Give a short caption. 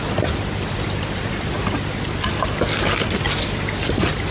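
Dead wooden sticks being laid side by side on bare soil.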